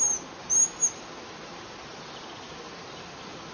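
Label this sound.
pygmy owl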